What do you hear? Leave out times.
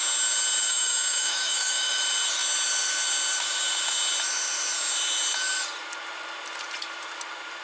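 Irregular sharp clicks and snips of hand wire cutters and crimpers as harness wires are cut to length and terminals crimped.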